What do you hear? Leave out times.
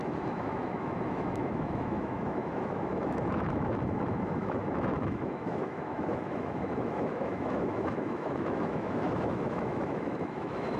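Boeing 747-400F taxiing, its four turbofan jet engines at taxi power: a loud, steady rumble.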